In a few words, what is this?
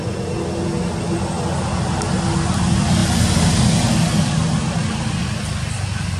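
vehicle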